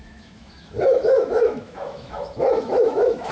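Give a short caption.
Dog barking.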